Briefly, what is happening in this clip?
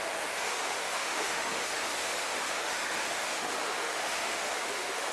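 Swimmers splashing through the water of an indoor pool: a steady, even rush of water noise.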